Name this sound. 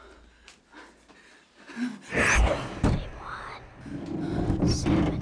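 thud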